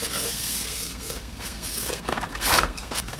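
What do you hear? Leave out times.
Cardboard packaging and bottles being handled on a kitchen countertop: irregular rubbing, scraping and light clicking as the box is moved and opened.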